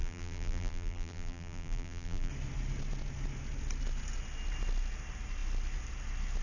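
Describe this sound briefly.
A vehicle's engine idling, heard from inside the cab: a steady low hum under an even rushing noise.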